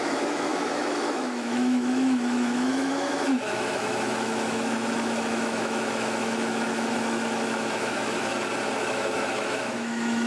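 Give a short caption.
Vitamix blender running, working hard through a thick milkshake of ice cream, ice cubes and a whole glazed donut.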